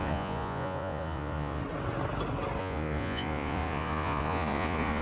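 A steady rushing noise with a few light clinks of metal utensils against plates, the sharpest about three seconds in.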